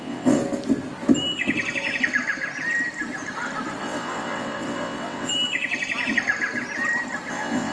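A high chirping call, a short note followed by a quick falling trill, heard twice about four seconds apart, with a couple of knocks about a second in.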